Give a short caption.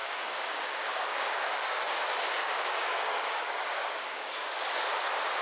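Small waves lapping on a sandy beach, with wind rustling through coconut palm fronds.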